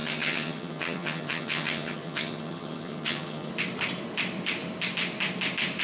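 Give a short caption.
Chalk writing on a chalkboard: a rapid, irregular run of short taps and scratches as words are written out, over a steady low room hum.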